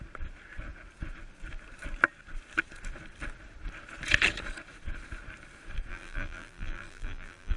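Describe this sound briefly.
Running footsteps and the jostling of a body-worn action camera as a runner pushes through forest undergrowth, with vegetation brushing and swishing past. There are repeated low thuds of footfalls and a few sharper swishes or crackles.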